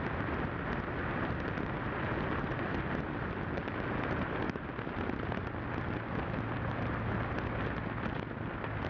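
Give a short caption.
Wind rushing and buffeting over an action camera's microphone on a moving motorcycle, with the steady drone of the Yamaha TDM's parallel-twin engine underneath at a constant cruising speed.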